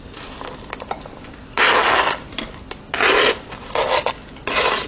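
Diced onion being scraped off a plastic cutting board: several short rasping scrapes, the first, about two seconds in, the longest, with light ticks of onion pieces before them.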